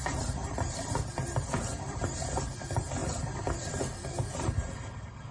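Tomy i-SOBOT toy humanoid robot walking: its small servo motors whir with a high hiss, over a quick, uneven run of clicks and taps from its joints and feet. The clicks thin out in the last second.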